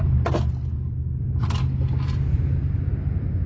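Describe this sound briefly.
A few light metallic clicks and taps from a galvanized tin mouse trap being handled.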